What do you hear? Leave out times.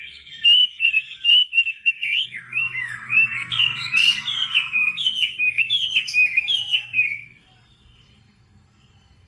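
A caged Chinese hwamei (wambi) singing in full voice, in loud bouts of rapid, varied whistled notes.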